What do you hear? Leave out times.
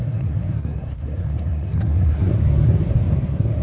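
Keys jangling and clicking in the lock of a metal shop door.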